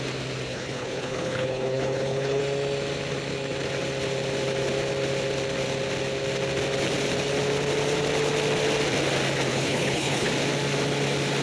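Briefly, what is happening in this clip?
Suzuki GSX-R sportbike's inline-four engine under way, over a steady rush of wind.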